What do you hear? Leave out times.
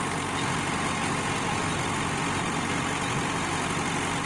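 JCB 3DX backhoe loader's diesel engine running steadily while the backhoe arm works.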